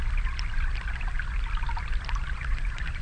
there are several water springs in the valley, water just emerging from muddy soil. hydrophone sunken in the mud.
Utenos apskritis, Lietuva, 4 October 2020, 17:40